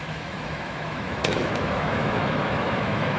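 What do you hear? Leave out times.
Jet airliner engines running at taxi power.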